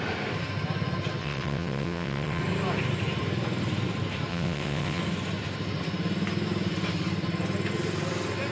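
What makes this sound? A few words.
mixer motor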